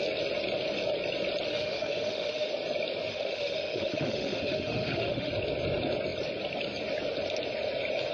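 Steady, muffled rushing noise recorded underwater through a camera's housing, swelling a little in the low part around the middle.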